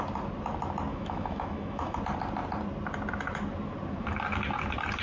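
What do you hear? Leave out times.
Typing on an FL MK870 keyboard with lubed Durock Lavender switches, PBT keycaps and a stainless steel plate, recorded through a phone's microphone.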